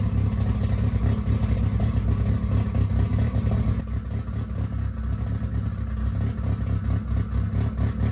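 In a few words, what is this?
car engine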